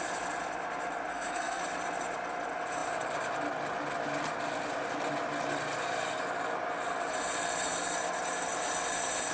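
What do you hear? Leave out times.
Drill press running steadily as a 1/4-inch brad point bit bores dowel holes through the corners of an oak door frame, a steady motor hum under the hiss of the bit cutting wood.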